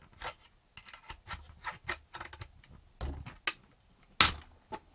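Plastic back cover of a Romoss power bank being pried up off its casing with a metal pry tool: irregular clicks and snaps of plastic and metal, the loudest about four and a half seconds in.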